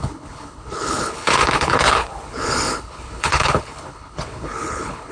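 Hoodie fabric being ripped: a crackling tear of under a second about one and a half seconds in, and a shorter one a couple of seconds later.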